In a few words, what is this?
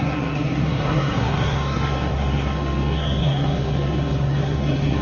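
lawn mower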